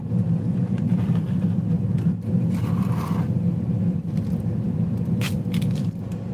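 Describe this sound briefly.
GatorSkinz non-skid sheet being cut with a blade, in a few separate scraping strokes, over a steady low hum.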